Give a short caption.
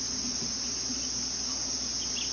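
A loud, steady high-pitched insect chorus drones on unbroken, with scattered faint short chirps over it.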